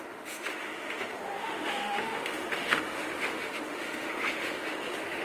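Pen scratching across notebook paper in a small room, with scattered light ticks and taps over a steady background hiss.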